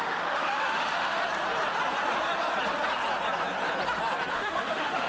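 Studio audience laughing, a long steady wave of crowd laughter set off by a punchline.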